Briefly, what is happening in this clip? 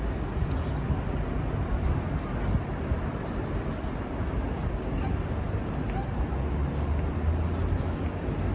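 Steady city road traffic noise, a continuous low rumble of passing vehicles.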